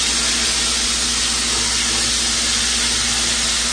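Steady hiss of a stockpot of water with chicken wings heating toward a boil on an electric stove burner, with a faint steady hum underneath.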